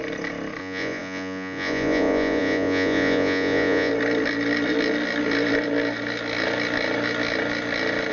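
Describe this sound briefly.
Home-built ironless axial-flux brushless DC motor running steadily on an R/C speed controller.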